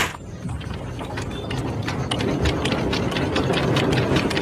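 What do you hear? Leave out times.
Single-cylinder diesel engines driving rice threshers, running with a dense mechanical clatter.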